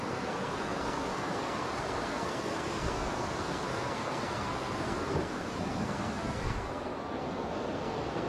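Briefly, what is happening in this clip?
Steady rush of fast river water running over rocks, with some low wind buffeting on the microphone.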